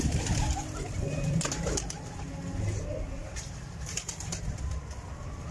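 Domestic pigeons cooing, with a few sharp flaps of wings as birds flutter about the loft.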